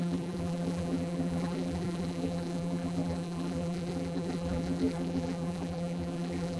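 A steady low mechanical hum, even throughout, with a faint high whine above it.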